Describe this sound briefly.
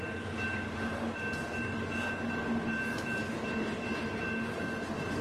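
Double-stack intermodal freight train rolling steadily past, wheels clicking over the rails.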